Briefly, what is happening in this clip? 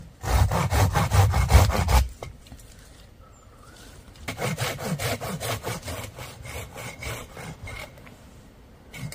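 Hand saw cutting wood in several bouts of quick back-and-forth strokes, with short pauses between bouts.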